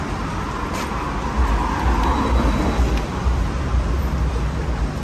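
City street ambience: road traffic running steadily, with a heavier low rumble setting in about one and a half seconds in.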